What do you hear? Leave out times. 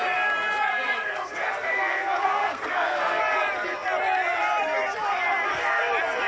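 A crowd of men shouting all at once around a truck, many loud voices overlapping without a break.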